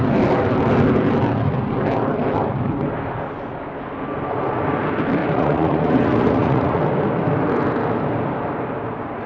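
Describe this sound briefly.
Lockheed Martin F-22 Raptor's twin Pratt & Whitney F119 turbofans in afterburner as the jet manoeuvres overhead.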